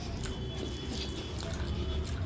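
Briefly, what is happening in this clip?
Eating sounds: fingers mixing rice and greens on a metal plate and chewing, heard as scattered small clicks over a steady low hum.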